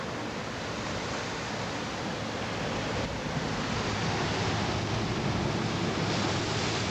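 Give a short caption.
Sea waves washing and surging, with wind buffeting the microphone.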